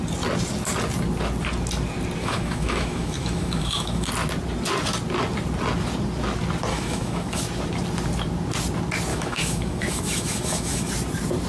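Crunching and chewing of a Pringles potato crisp: irregular short, crisp crackles, the loudest about a second in.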